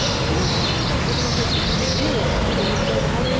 Ικονίου, Λυκούργου Θρακός και, Ξάνθη, Ελλάδα - Park Megas Alexandros/ Πάρκο Μέγας Αλέξανδρος- 09:30
Quiet ambience, birds singing, person passing by, light traffic.
Περιφέρεια Ανατολικής Μακεδονίας και Θράκης, Αποκεντρωμένη Διοίκηση Μακεδονίας - Θράκης, 12 May 2020